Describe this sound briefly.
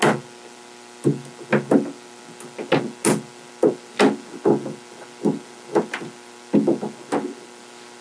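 Small magnetic balls clicking and snapping together as strips of them are pressed onto the structure.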